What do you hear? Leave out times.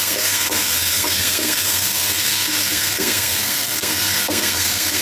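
Paneer, tomato and onion sizzling in a frying pan while being stirred with a steel spoon, the spoon clinking against the pan now and then.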